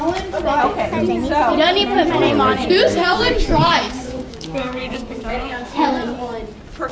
neoscenes: book sale at school
MO, USA, 25 February 2010